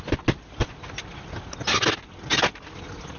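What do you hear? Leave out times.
Irregular series of short, sharp knocks and clicks from fitting a teardrop camper's door and driving its screws. The knocks come in quick clusters with brief pauses between.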